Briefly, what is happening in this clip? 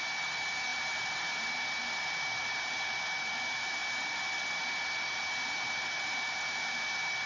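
Mini CNC machine's spindle running steadily at high speed, a loud high-pitched whine, as a 0.5 mm two-flute end mill engraves copper sheet.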